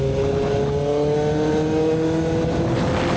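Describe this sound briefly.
2024 Kawasaki ZX-6R's inline-four engine running under way.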